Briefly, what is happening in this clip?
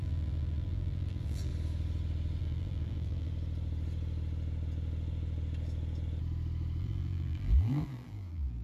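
Porsche 992 Targa 4 GTS's 3.0-litre twin-turbo flat-six with sport exhaust idling steadily, with three sharp throttle blips. After a sudden change, the engine is heard accelerating hard, its pitch climbing and dropping back at each upshift.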